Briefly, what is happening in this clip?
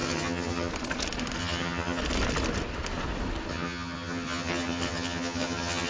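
Mountain bike riding over a dry dirt trail: steady wind buffeting on a rider-mounted camera's microphone, mixed with tyre and bike rattle over the rough ground.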